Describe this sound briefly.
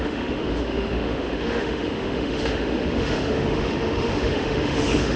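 Distant rumble of an approaching Moscow Metro train on an open-air section of track, growing slowly louder.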